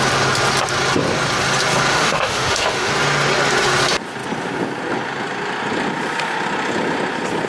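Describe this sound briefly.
Steel tracks and road wheels of a Flakpanzer being towed, giving irregular sharp clanks and creaks over the steady hum of the tow tractor's engine.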